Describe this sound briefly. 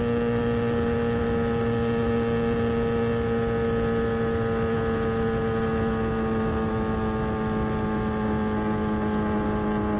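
Kawasaki ZX10R's inline-four engine through an SC Project exhaust, held at steady high revs while riding.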